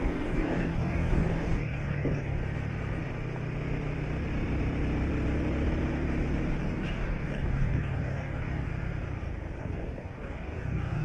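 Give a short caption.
Bus engine running steadily under way, heard from inside the cab along with low road rumble.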